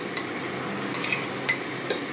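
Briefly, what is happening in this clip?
Metal ladle stirring mutton curry in an aluminium pressure cooker, with several sharp clinks of the ladle against the pot over a steady low hiss of the cooking curry.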